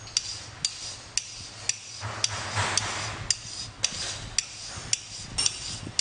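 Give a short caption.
Flat file worked back and forth across a clamped steel block, filing a reference face flat.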